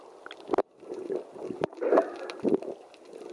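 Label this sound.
underwater water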